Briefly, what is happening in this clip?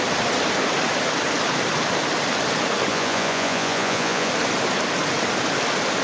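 Steady rush of river water running over rocks in shallow rapids, an even, unbroken hiss.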